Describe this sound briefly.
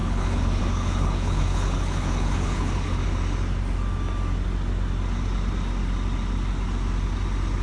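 A large truck's engine idling steadily throughout.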